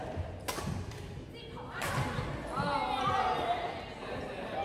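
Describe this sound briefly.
Badminton rackets striking a shuttlecock in a rally: several sharp cracks, with players' voices in between, echoing in a large sports hall.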